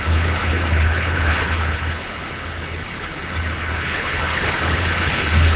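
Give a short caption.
Sea waves breaking and washing over shoreline rocks, swelling in three slow surges, with a low rumble of wind on the microphone.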